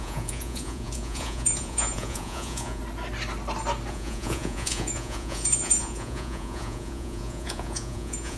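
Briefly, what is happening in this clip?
A dog panting, with scattered small clicks and ticks over a steady low hum.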